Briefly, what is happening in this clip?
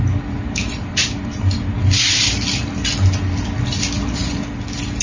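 Close-miked wet mouth sounds of eating spicy chicken feet by hand: irregular smacks, sucking and slurping clicks as the meat and sauce are sucked off the bones and fingers, over a steady low hum.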